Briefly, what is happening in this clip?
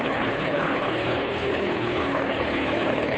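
Go-kart engines running as karts lap the circuit, steady and loud, with the engine note wavering up and down.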